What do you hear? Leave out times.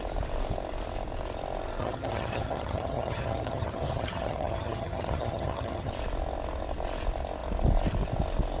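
Bicycle rolling along a paved cycle path: a steady, evenly pulsing whirr from the moving bike.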